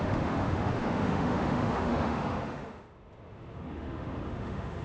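Steady traffic-like rumble and hiss of vehicles that fades down about three seconds in, then returns more quietly.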